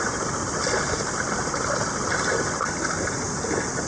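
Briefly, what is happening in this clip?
Seawater splashing and churning at the surface of a floating fish pen as bonito and yellowfin tuna strike small horse mackerel thrown in as feed: many small, irregular splashes over a steady wash of water.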